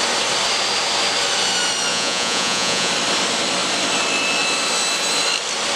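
DeWalt table saw running steadily with a quarter-inch blade, cutting grooves in mahogany: a fairly faint, even motor and blade noise with a light high whine.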